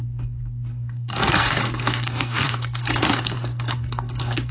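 A crinkly Cheetos Pretzels snack bag being picked up and handled. A dense crinkling starts about a second in, then carries on as smaller crackles.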